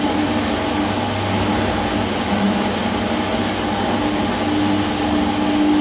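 SMW traction elevator car riding up with a steady hum and a low drone from the machinery, then arriving at the ground floor, with the doors sliding open near the end.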